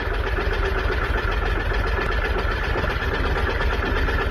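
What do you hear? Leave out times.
Freshly rebuilt Porsche 996 M96 3.9 flat-six idling steadily on its first start, cold. Tappet clatter runs through it, along with the sound of a blowing exhaust joint.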